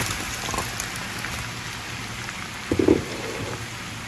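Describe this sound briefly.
Garlic butter sizzling steadily in a frying pan as raw shell-on shrimp are tipped in from a plate.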